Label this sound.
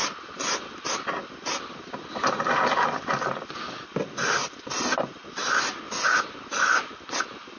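spray can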